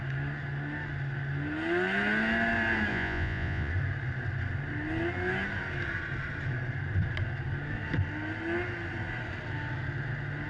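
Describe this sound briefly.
Snowmobile engine running on the move, its pitch rising and falling over and over as the throttle is worked.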